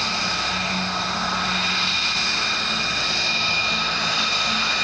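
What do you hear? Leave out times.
Steady whine of an aircraft engine running, several high steady tones over a low hum and a rushing hiss.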